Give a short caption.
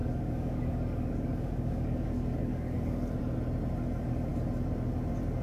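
Steady low engine rumble with a constant hum.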